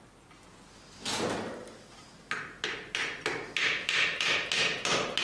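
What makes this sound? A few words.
hammer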